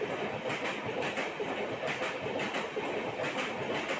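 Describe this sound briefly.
LHB passenger coaches of an express train running through a station at speed: a steady rumble with a rhythmic clickety-clack of wheels striking rail joints in regular pairs of clicks.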